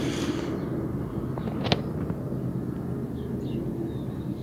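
Outdoor background with a steady low rumble, a single sharp click about one and a half seconds in, and a few faint bird chirps in the second half.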